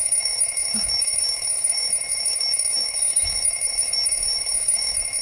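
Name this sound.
alarm clock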